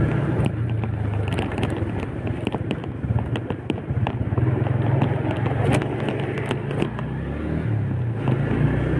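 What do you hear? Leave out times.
Old Yamaha Vega underbone motorcycle's single-cylinder four-stroke engine running on the move, its note easing off and picking up again a few times, with scattered crackling clicks.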